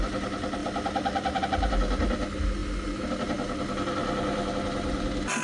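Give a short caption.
Proxxon mini lathe running with a steady motor hum while turning a rebar-steel shaft down to 10 mm.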